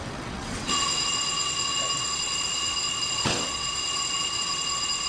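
A shrill, steady tone made of several high pitches at once. It starts abruptly about half a second in and cuts off just before the end, with one sharp click partway through.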